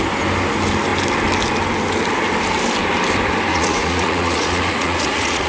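Steady, low outdoor background rumble with a few faint small clicks.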